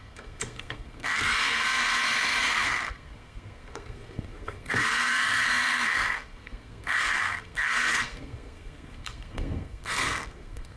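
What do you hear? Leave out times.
Small cordless electric screwdriver driving screws into an aluminium frame, running in about eight short bursts of a steady whine.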